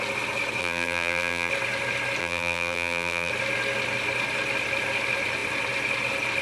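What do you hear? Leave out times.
Benchmaster milling machine running steadily with a constant whine as a half-inch Forstner bit bores a half-circle clearance cut into a wooden HW30 rifle stock for the breech block pivot bolt head.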